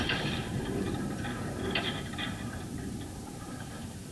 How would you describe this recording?
a fence in the wind as heard through contact microphone